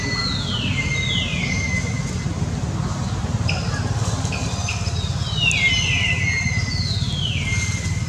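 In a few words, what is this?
animal call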